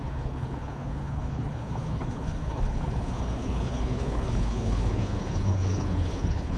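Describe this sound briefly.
Heavy diesel trucks and cars driving past, with a steady low engine rumble.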